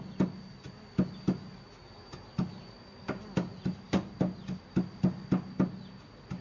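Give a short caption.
Wooden pestle pounding chopped greens in a small ceramic bowl.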